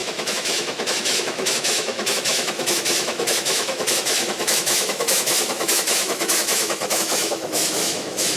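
Steam locomotive hauling a passenger train, its exhaust beating steadily and rapidly at about four to five chuffs a second.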